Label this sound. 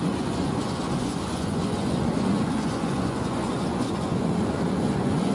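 freight train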